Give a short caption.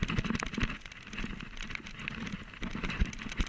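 Downhill mountain bike descending a rough dirt trail at speed: tyres rushing over the ground, with rapid, irregular clattering and knocks from the chain, frame and suspension over roots and bumps.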